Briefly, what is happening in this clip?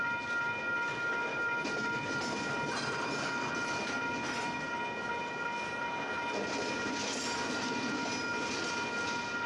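Double-stack container cars rolling past at close range: wheels clattering over the rail joints under a steady high squeal made of several held tones.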